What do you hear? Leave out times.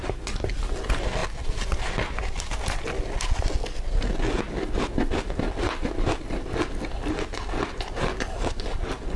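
Close-miked chewing of shaved ice coated in matcha green tea powder: a dense, continuous crunching and crackling as mouthfuls are bitten and chewed.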